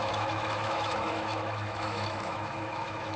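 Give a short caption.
Miniature ride-on train running steadily along its track, heard from on board: a constant motor hum and whine with scattered faint clicks from the wheels on the rails.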